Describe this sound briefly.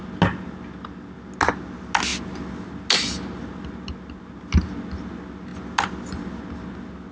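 Scattered single keystrokes on a computer keyboard.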